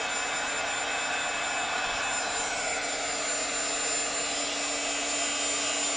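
Handheld craft heat tool (embossing heat gun) running steadily, a fan blowing with a constant hum. It is switched off near the end and its fan winds down.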